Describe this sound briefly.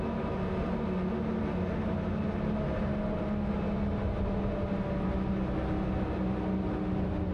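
Daimler Ferret Scout armoured car under way, its Rolls-Royce B60 straight-six petrol engine and drivetrain running steadily with several humming tones.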